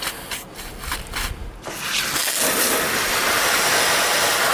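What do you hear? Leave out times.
Water from a garden hose spraying and splashing over a tractor battery and its metal compartment, rinsing battery cleaner off the terminals.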